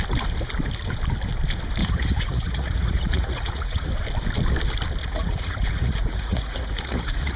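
Wooden Greenland paddle strokes splashing and dripping beside a kayak moving through choppy water, with a steady low rumble of wind on the microphone.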